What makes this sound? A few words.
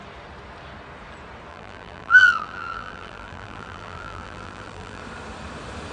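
train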